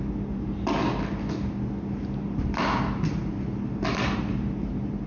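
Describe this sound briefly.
A steel spoon clinking against a glass bowl of soup.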